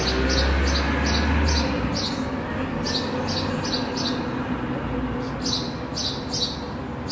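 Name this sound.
sparrow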